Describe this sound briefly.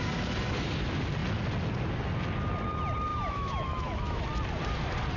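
An explosion and burning fire: a dense, continuous rumbling blast.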